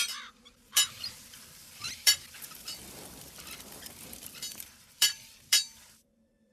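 Blacksmith's forge work: several sharp clinks of a hammer on metal, with the crackle and hiss of a coal forge fire between them. The last two strikes, about half a second apart near the end, ring briefly.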